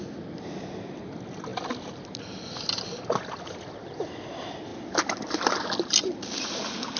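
Hooked rainbow trout splashing and thrashing at the water surface beside a boat, with a run of sharp splashes and a brief rush of water about five to seven seconds in as the landing net scoops it.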